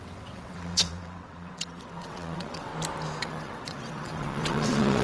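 Close-up chewing and crunching of a mouthful of spicy papaya salad, with scattered sharp clicks, the loudest about a second in. A low hum comes and goes underneath, and the chewing noise grows in the last couple of seconds.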